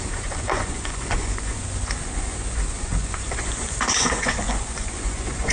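A few sharp, separate clicks and knocks of a wood chisel working the latch recess in a soft pine door edge, with a louder scraping clatter about three and a half seconds in.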